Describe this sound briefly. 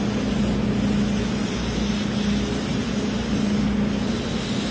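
Compressed-air paint spray gun with a cup hissing steadily as it sprays paint, over a steady low hum.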